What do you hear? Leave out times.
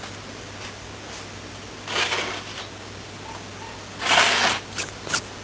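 A cat lapping milk from a plastic bowl in a few short bouts.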